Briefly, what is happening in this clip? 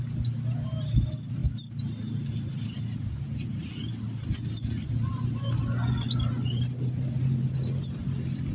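Oriental white-eyes (pleci) calling.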